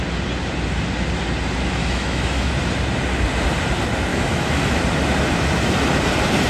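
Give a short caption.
An SUV driving through deep floodwater.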